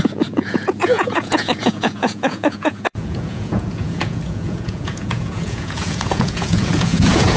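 A dog barking in a quick run of short barks, about five or six a second, which cuts off abruptly about two and a half seconds in. After that comes a steady low hiss with faint ticks, and a louder brief rustle near the end.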